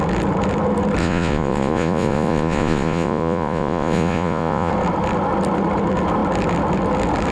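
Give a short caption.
Steady wind and road noise of a road bicycle in motion, heard through a bike-mounted camera, with a constant hum underneath.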